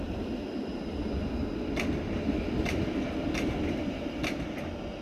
Sound effects > Vehicles
Sound recording of a tram passing by. While moving the tram travels over a unsmooth surface causing an audible thump multiple times. Recording done in Hervanta, Finland near the tram line. Sound recorded with OnePlus 13 phone. Sound was recorded to be used as data for a binary sound classifier (classifying between a tram and a car).
Finland, Public-transport, Tram